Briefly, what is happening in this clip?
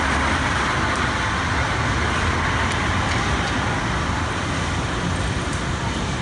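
Boeing 767-300ER jet airliner passing overhead, a steady rumbling roar that slowly fades as it climbs away.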